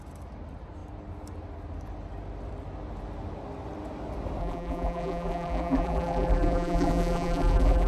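A vehicle approaching and passing close by, its rumble and running noise growing steadily louder to a peak near the end.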